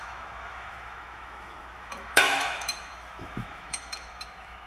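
Metal hand tools and brake hardware clinking: one sharp metallic clank about two seconds in, with a short ring, then a few light clicks and taps as a wrench works the brake hose fitting on a rear brake caliper.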